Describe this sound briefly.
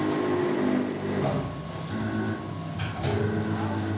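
Hydraulic baling press running: its pump motor hums steadily.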